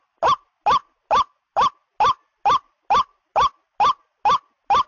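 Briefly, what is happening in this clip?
Lure recording of a white-breasted waterhen calling.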